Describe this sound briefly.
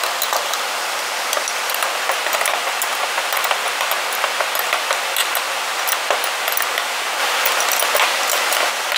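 Wrenches working on a chainsaw's metal crankcase halves.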